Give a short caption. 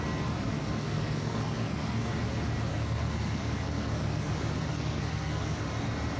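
Loud, steady din of running factory machinery on a plastics thermoforming line: an even wash of noise with a faint steady hum and a thin whine held underneath.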